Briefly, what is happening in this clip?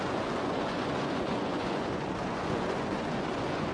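Passenger train crossing a steel truss rail bridge: a steady, loud noise of wheels running on the rails.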